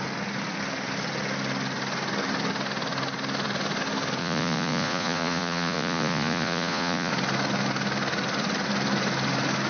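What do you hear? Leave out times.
Eurocopter AS550 Fennec helicopter running on the ground with its rotor turning, before takeoff.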